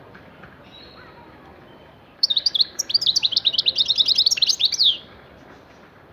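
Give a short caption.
A six-month-old European goldfinch singing.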